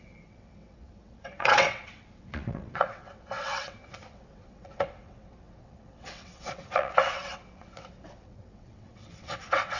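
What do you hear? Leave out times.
A chef's knife cutting lemons on a wooden cutting board: irregular knocks of the blade on the wood and short slicing scrapes, coming in scattered bursts with pauses between.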